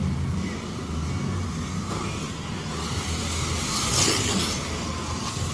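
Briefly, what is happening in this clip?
Scalextric slot cars racing round the track, their small electric motors whining.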